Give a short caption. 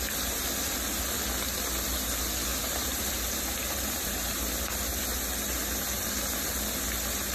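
Salmon patties frying in hot oil: a steady sizzle.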